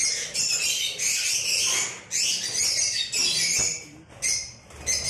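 A roomful of caged lovebirds calling, short high-pitched chirps and squawks repeating over and over.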